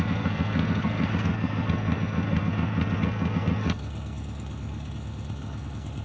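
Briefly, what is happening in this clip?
Riding lawn mower engine running through a small aftermarket muffler, in several edited clips.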